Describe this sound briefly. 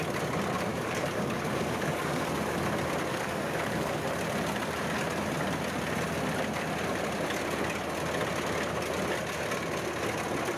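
Kubota rice combine harvester running steadily while it cuts through the standing crop.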